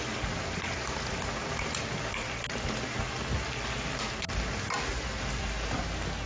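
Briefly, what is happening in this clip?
Cabbage, zucchini and onion sizzling as they are stir-fried in a nonstick frying pan.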